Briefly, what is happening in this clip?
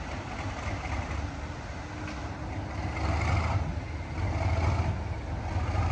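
English Electric-engined Class 37 diesel locomotive approaching and passing under power, its engine growing louder.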